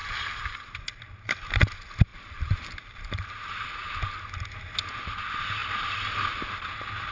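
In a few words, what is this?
skiing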